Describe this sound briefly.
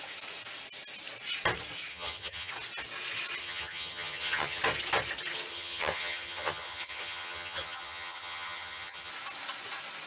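Water running steadily from a bathtub tap during a dog's bath, with scattered knocks against the tub as the dog is lathered by hand.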